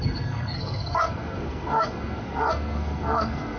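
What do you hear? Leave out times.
Goose honking.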